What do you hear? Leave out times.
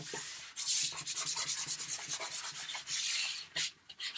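A light brick-coloured pastel rubbing across paper in quick, repeated back-and-forth strokes as an area is coloured in, with a few longer, louder hissing passes.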